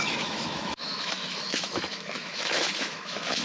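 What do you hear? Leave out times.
Scattered sharp clicks and knocks with some rustling, from things being handled.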